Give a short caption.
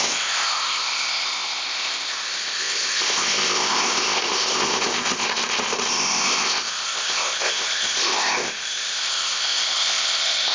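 Small chainsaw cutting through Sang Mon bamboo near the ground, running continuously. Its pitch slides and its loudness rises and falls as the chain bites into the culms and eases off.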